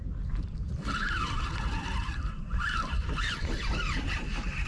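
Spinning reel being cranked, its gears whirring as the line is wound in, starting about a second in and surging unevenly with the speed of the handle.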